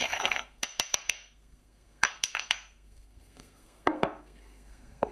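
Stone mortar and pestle clinking against a glass bowl as ground herbs are knocked out: quick runs of sharp clinks with brief scraping in the first three seconds. A heavier knock about four seconds in as the stone mortar is set down on a wooden chopping board.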